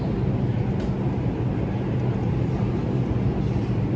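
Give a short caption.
R142 subway train sound: a steady mechanical rumble with a constant low hum that holds the same pitch throughout.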